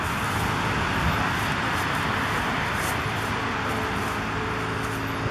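Motor scooter engine running as the scooter climbs toward the listener, its steady engine tone coming up clearly over a constant hiss from about two-thirds of the way in.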